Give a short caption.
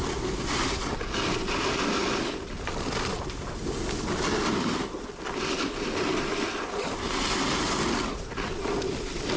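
Snowboard scraping and carving over groomed snow, picked up by a GoPro strapped low on the rider's front leg, with wind buffeting the microphone. The noise swells and eases with each turn.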